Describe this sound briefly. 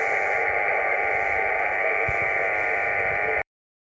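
Yaesu FT-817 shortwave transceiver's speaker on 17 m sideband putting out a steady buzzing noise with fixed tones, interference from a nearby plasma TV that swamps the band; a weak voice wavers faintly underneath.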